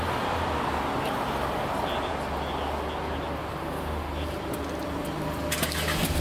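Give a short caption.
Vehicle engine running steadily with a low hum.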